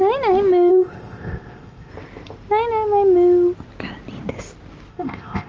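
Pomeranian puppy whining twice, each whine just under a second long, about two seconds apart; each rises, dips and then holds a steady pitch.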